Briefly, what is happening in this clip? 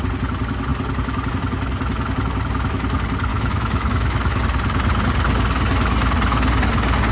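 Vintage tractor engines running as a line of old tractors drives past one after another; the sound swells as each tractor comes close.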